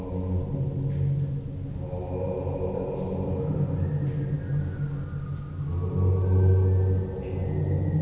Valbonnais, France - Valbonnais mine
Resonance in the Valbonnais cement underground mine. Friends are walking more and more far. It's becoming hard to understand them because of the underground cathedral reverberation.
24 May